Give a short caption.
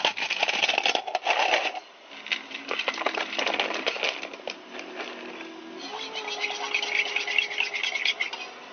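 Ice cubes tipped from a metal scoop into a plastic cup.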